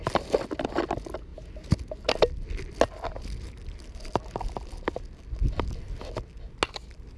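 A clear plastic bag of peanuts being handled right at the camera: irregular crinkling and sharp clicks.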